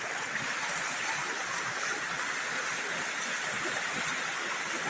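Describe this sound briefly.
River water rushing and splashing over boulders in small rapids, a steady hiss-like flow.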